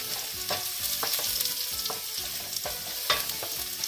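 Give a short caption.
Chopped garlic sizzling in hot oil in a stainless steel wok.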